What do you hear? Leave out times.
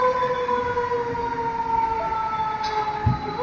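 Fire ladder truck's siren wailing.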